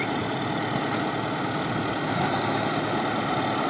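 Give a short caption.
Caterpillar D7 crawler bulldozer's diesel engine running steadily as the dozer works.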